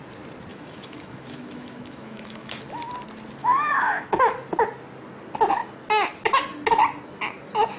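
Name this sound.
baby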